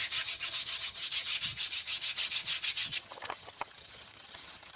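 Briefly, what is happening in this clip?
Sandpaper rubbed by hand over weathered teak in fast back-and-forth strokes, sanding back the grey, weathered surface of the bench rail.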